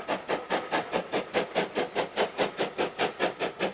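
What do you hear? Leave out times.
Steam locomotive working hard as it approaches.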